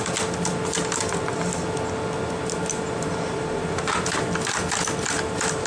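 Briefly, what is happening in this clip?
A screwdriver driving small screws into a netbook's plastic chassis.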